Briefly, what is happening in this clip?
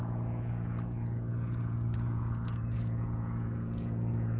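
A steady low machine hum, with scattered faint ticks and clicks over it.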